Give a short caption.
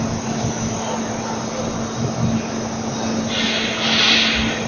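LYJ-300 double-head CNC circular saw machine running, with a steady low hum and a steady high-pitched whine.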